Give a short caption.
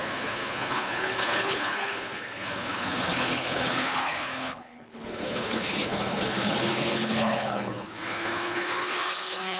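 Engines of several historic Ferrari and Alfa Romeo racing cars at speed, approaching and passing one after another, their notes rising and falling as they change gear.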